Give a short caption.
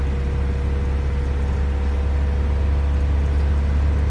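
Steady road noise inside a moving car's cabin.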